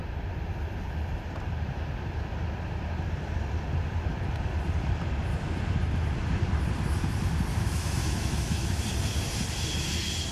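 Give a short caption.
VL11M6 electric locomotive and its freight train of open wagons rolling past: a steady rumble of wheels on rails with clickety-clack over the rail joints.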